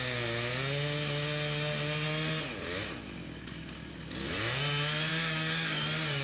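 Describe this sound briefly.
Chainsaw at high revs cutting into an oak trunk, its pitch sagging and recovering again and again as the bar loads in the wood.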